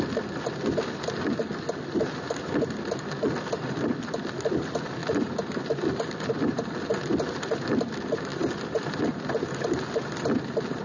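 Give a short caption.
Rain hitting the car's roof and windshield, heard inside the cabin.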